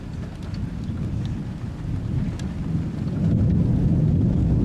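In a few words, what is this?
thunder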